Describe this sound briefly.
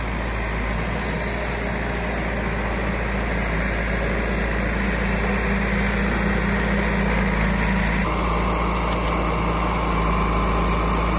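Tractor diesel engine running steadily.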